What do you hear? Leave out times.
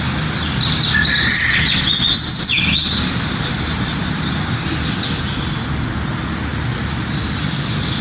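Birds chirping in several short bursts of quick, high calls.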